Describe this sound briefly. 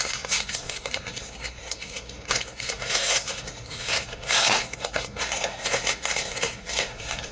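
Foil wrapper of a 2012 Panini Prizm baseball card pack being torn open and crinkled by hand: a steady run of crackles and small rips.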